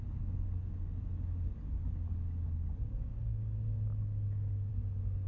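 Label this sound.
car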